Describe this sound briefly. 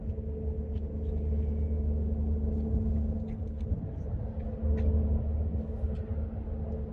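Steady low machine rumble with a droning hum that fades in and out, from the large car ferry moored at its terminal.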